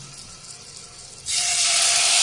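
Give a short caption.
Marinated chicken breast pieces frying in hot oil in a pan: a faint hiss.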